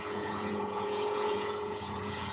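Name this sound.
engine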